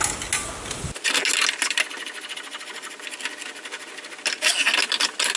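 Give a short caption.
Small parts of a CNC 3018's Z-axis assembly handled by hand: a few faint single clicks as the anti-backlash spring and lead screw are worked.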